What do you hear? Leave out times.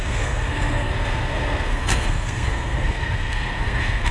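Wind buffeting the microphone of a camera riding along on a moving bicycle, a loud, steady low rumble, with a faint steady whine and a few sharp clicks from bumps in the ride.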